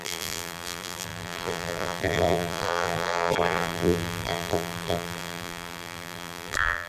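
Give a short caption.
Chef's knife slicing plums on a plastic cutting board, a scattering of light taps and cuts.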